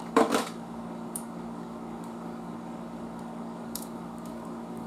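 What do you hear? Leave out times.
Clicks and clatters from hands and pliers working the knobs and rotary switches of a 1936 Triplett 1210A tube tester.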